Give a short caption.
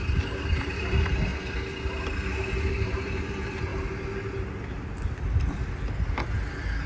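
Steady low rumble.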